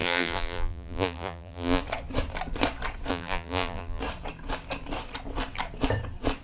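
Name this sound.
chewing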